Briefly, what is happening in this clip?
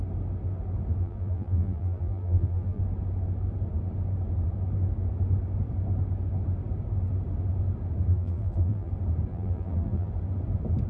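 Steady road noise heard inside a moving car's cabin: tyres and engine make an even low drone at highway speed.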